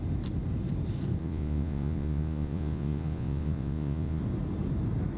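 Steady low rumble of aircraft engine and cabin noise, with a few faint clicks about half a second in.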